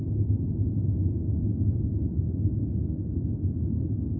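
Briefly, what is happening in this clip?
A car driving along an asphalt road, heard from inside its cabin: a steady low road rumble.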